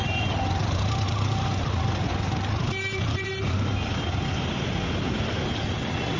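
Auto-rickshaw ride through traffic: a steady engine and road rumble, with a vehicle horn tooting twice about two and a half seconds in.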